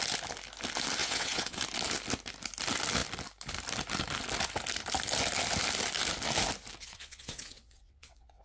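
Clear plastic wrapping crinkling and rustling as it is pulled off a silicone suction bowl. It stops about six and a half seconds in, leaving a few faint clicks.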